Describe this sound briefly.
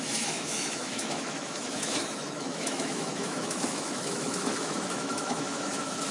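Zipper plastic bag-making machine running.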